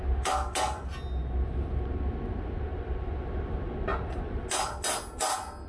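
Hammer blows on a steel angle-iron frame lying on a steel plate, metal on metal with a short ring after each blow. There are two blows about half a second in, then a quick run of about six in the last two seconds, tapping the frame flush.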